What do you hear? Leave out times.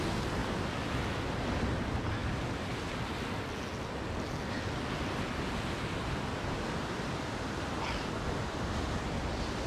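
Surf breaking and washing against a rocky lava shoreline, with wind buffeting the microphone.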